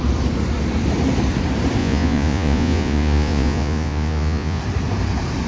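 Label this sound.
train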